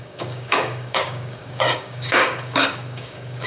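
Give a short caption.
Stainless-steel ladle scraping and clinking against the sides and bottom of an aluminium pressure cooker, stirring spice powder into frying vegetables. The strokes come irregularly, as short scrapes and knocks.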